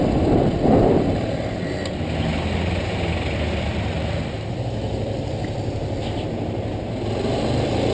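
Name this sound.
motorcycle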